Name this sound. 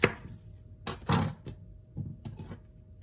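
plastic bag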